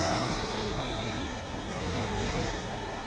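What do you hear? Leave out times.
Model glider heard from its own onboard camera under aerotow.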